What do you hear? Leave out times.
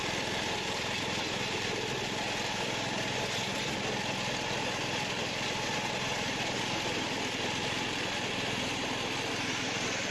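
A small engine running steadily at an even pitch.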